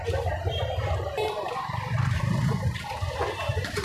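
Busy street ambience: a steady wash of crowd chatter and traffic noise, with a low rumble that swells about two seconds in.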